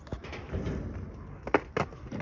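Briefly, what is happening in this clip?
Skateboard wheels rolling on concrete.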